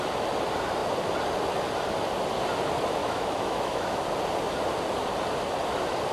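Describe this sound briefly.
River rapids rushing steadily.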